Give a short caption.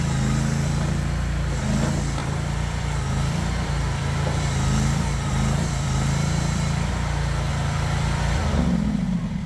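Tuff Lift mini skid steer's 739 cc, 23.5 hp gas V-twin engine running steadily while the tracked machine is driven, with a few short knocks along the way.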